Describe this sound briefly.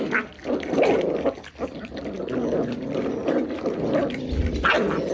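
A litter of corgi puppies eating together from one bowl: a continuous jumble of chewing and slurping with small puppy vocal noises, and sharp clicks now and then.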